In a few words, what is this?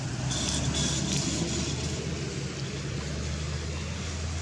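car engine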